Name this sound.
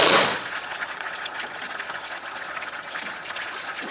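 simmering curry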